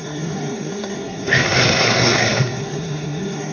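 Sewing machine stitching one short run of about a second, starting a little under halfway in, over a steady low hum.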